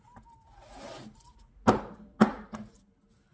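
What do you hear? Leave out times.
A handful of sharp knocks and short scrapes as a metal putty knife and a painted board are handled on a cardboard-covered table.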